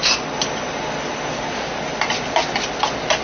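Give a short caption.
Metal spoon clinking against a stainless steel bowl while scooping miso sauce.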